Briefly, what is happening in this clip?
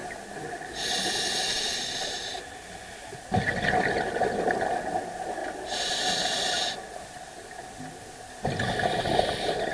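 Scuba diver breathing through a regulator underwater.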